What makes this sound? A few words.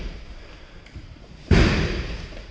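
thud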